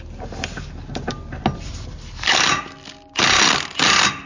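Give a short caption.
Brushless cordless impact wrench in about five short, loud bursts, tightening the left-hand-thread retaining nut of a UTV's primary clutch through a 32 mm socket. A few light clicks come before the bursts.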